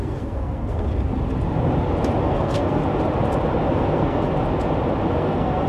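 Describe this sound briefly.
Steady rumble and rush of a moving passenger train, heard from inside the carriage.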